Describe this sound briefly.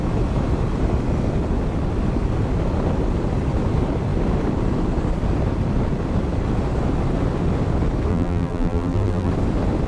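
Steady rush of wind on a helmet-mounted microphone while riding a Yamaha Lander 250 motorcycle at high speed, with its engine running underneath the wind noise.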